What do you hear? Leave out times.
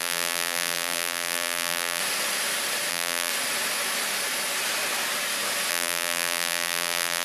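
Aquamaster RI-5400 rotary indexing parts washer running: a steady hiss of spray with a faint machine hum and a thin high whine.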